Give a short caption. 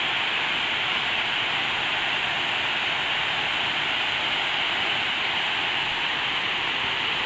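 Steady rush of high water pouring down a concrete dam spillway, carrying the runoff from heavy rain.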